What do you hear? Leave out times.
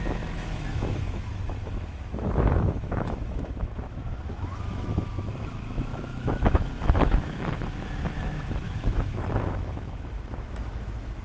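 Motorcycle engine running at low speed in traffic, with wind on the microphone.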